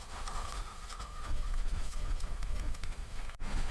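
Wind buffeting the microphone: an uneven low rumble that rises and falls, over a faint steady hiss. The sound breaks off for an instant near the end.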